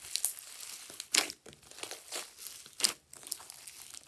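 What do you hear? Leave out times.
Slime mixed with foam beads and sequins being squished, stretched and folded by hand: a string of sharp pops, crackles and squelches.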